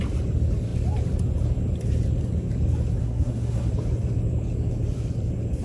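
Steady low engine rumble, like a motor running at a constant pace, with a few faint clicks over it.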